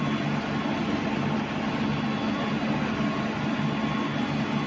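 Breakfast-cereal extrusion line running: a steady machine hum with a whirring noise over it.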